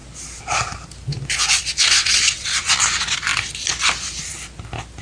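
A picture book's paper page being turned by hand: soft rustling and sliding of paper, with a few sharper crinkles about two and four seconds in.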